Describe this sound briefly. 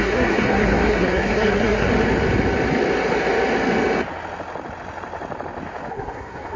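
Versatile 150 tractor's diesel engine running steadily close by while its front loader carries a round hay bale.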